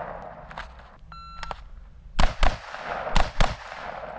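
AR-15 rifle firing four quick shots in two pairs, about two and a half and three and a half seconds in, each followed by an echo. A short beep sounds about one and a half seconds in, just before the shots.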